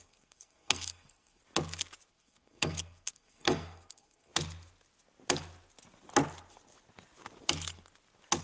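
Forged Burunduk axe chopping into the base of a standing tree trunk to fell it: a steady run of about eleven single strokes, roughly one a second, each a knock of the blade biting into wood.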